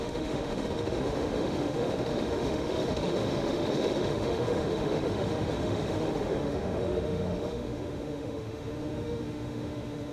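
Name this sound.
aircraft engine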